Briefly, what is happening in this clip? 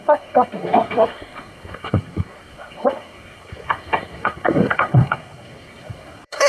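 Chickens clucking in short scattered calls and clicks.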